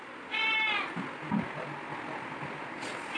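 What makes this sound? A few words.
call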